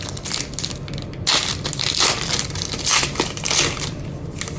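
Foil wrapper of a Bowman Platinum baseball card pack being torn open and crinkled by hand: a series of sharp crackling rustles, the loudest about one and a half seconds in.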